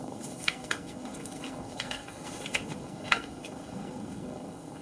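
A handful of faint, light clicks and ticks as gloved hands turn over two small pressure-sensor modules with metal frames and circuit boards, the sharpest click about two-thirds of the way through.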